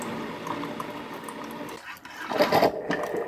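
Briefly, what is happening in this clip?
Keurig single-serve coffee maker's pump running steadily as it dispenses into a ceramic mug, with liquid trickling in. A few brief clinks of a metal spoon against the mug come through the hum.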